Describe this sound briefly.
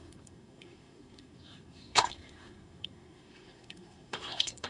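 Metal ladle serving stew: scattered sharp clinks of the ladle against the aluminium pot and steel bowls, with soft wet slops as the stew is poured.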